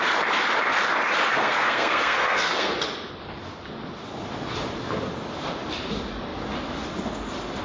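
Audience applauding, a dense crackle of clapping that stops about three seconds in, leaving quieter room noise with a few faint knocks.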